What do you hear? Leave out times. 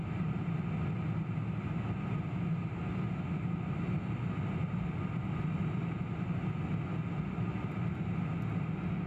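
Steady cabin noise of a Boeing 747-400 on approach, heard from a window seat beside the wing: its General Electric CF6 turbofans and the rushing air blend into a loud, even, deep rumble.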